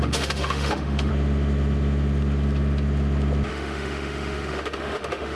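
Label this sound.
howitzer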